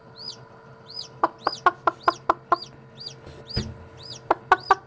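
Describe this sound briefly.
Chicken chicks peeping inside an incubator.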